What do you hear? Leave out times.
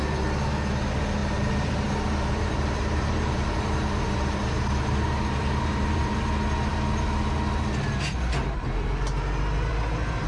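Tractor diesel engine running, heard from inside the cab.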